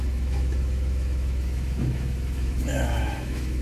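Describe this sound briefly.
2007 Dodge Nitro's V6 engine idling steadily, heard from inside the cabin.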